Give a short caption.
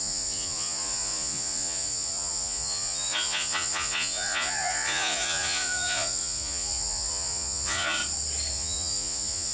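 Steady high drone of insects.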